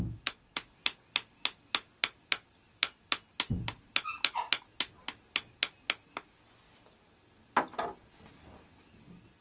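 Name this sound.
knife handle tapping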